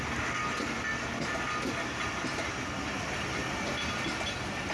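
Jaffar Express passenger coaches rolling past: a steady rumble of steel wheels on the rails with irregular clicks and knocks as the wheels cross rail joints.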